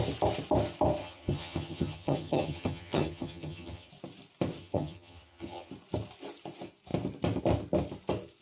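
Wooden spatula knocking and scraping against a non-stick frying pan while stirring, in quick irregular taps several a second. The taps thin out in the middle and pick up again near the end.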